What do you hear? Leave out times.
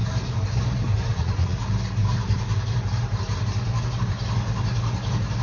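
Small-block Chevrolet V8 on a bare rolling chassis, exhausting through tube headers, idling steadily.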